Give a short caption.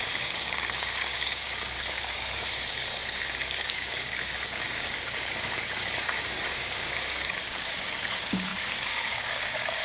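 Beef steaks frying in deep, bubbling fat in a wide metal pan: a steady, loud sizzle.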